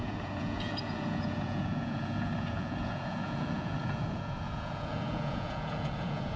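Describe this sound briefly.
Bulldozer's diesel engine running steadily at working throttle.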